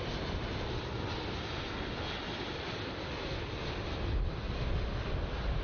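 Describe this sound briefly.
Airbus A400M Atlas turboprop engines and eight-bladed propellers running as the aircraft flies past low.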